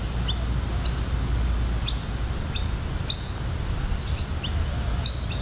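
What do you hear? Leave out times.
Small birds chirping, a dozen or so short high calls scattered throughout, over a steady low rumble.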